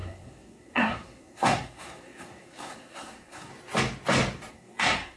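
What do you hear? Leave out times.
Thick, cornflour-thickened vegetable soup boiling in a pan.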